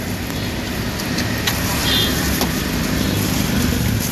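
Steady low rumble of street background noise, with a few faint clicks about one and a half and two and a half seconds in.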